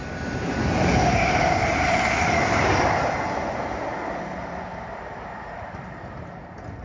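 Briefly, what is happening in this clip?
Electric passenger trains passing through on the main line.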